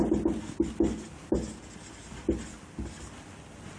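Marker pen writing on a whiteboard: a quick run of short scratchy strokes and taps of the felt tip on the board, then two more spaced-out strokes.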